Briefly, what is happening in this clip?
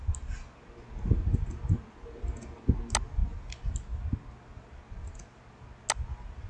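Computer mouse clicking: a scattered series of sharp single clicks.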